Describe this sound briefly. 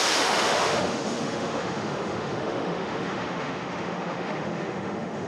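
F/A-18 Super Hornet twin jet engines at full power during carrier launches: a loud, steady rushing noise with a high whine on top.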